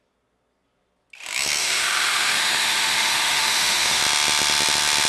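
Bauer 2144C-B brushless cordless SDS rotary hammer hammering a domed bit into a steel plate at full power. Its rapid blows start suddenly about a second in and run on steadily.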